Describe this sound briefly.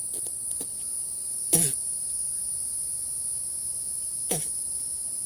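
Steady, high insect chirring in the background.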